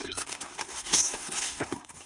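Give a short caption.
Cardboard boxes and packaging being handled and rummaged through.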